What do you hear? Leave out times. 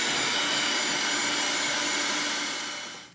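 Electric hand mixer running at a steady speed, its beaters whirring through chocolate cake batter in a stainless steel bowl.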